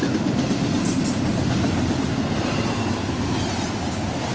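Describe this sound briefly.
Double-stack intermodal container cars of a freight train rolling past.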